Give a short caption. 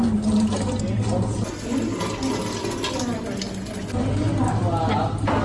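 Water running from a small tap over hands and into a stainless-steel bucket as the hands are rinsed, over a low steady hum.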